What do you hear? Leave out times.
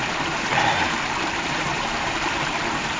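A shallow stream running over rocks, a steady rush.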